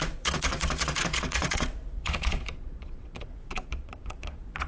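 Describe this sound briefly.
Typing on a Bastron MK75 mechanical keyboard with clicky Kai Hong blue switches, a Chinese clone of Cherry MX Blue: loud, clicky key presses.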